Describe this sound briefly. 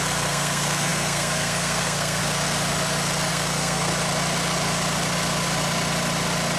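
Timberking 1600 portable band sawmill running, its engine going steadily while the band blade cuts through an oak log.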